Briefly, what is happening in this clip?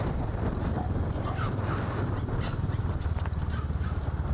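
Wind rushing over the microphone of a moving motorcycle, with its engine running steadily underneath.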